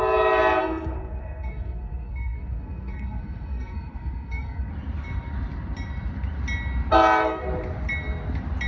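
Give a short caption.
Norfolk Southern freight train's diesel locomotives approaching and passing, with a steady low engine rumble. The multi-note air horn sounds four blasts, long, short, short, long, the horn signal for a grade crossing, while the crossing's warning bell rings steadily.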